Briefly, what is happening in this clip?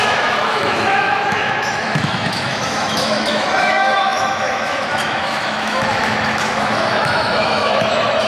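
Basketball game sounds in a large gym: a ball bouncing on the hardwood court in short sharp knocks, under steady indistinct voices of players and spectators that echo in the hall.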